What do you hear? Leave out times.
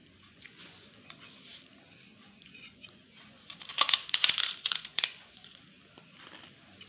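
A person eating rice with crunchy kerupuk crackers by hand from a glass plate.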